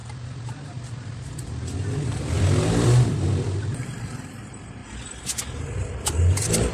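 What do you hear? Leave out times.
Motor vehicle engines swelling and fading several times over a steady low hum.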